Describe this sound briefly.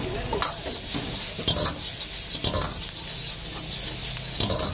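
Stir-frying in an iron wok over a gas burner: a steady sizzling hiss, with a metal utensil clanking and scraping against the wok several times as the food is tossed.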